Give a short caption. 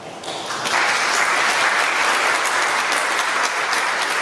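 Congregation applauding.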